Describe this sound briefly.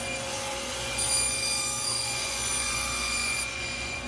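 Table saw running with a steady whine while a crosscut sled carries a plywood panel through the blade for a five-cut squaring test cut.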